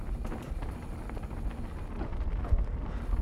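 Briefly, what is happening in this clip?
Mountain bike rolling down a dirt singletrack: tyres on the trail under a steady low rumble, with irregular rattles and knocks from the bike over bumps.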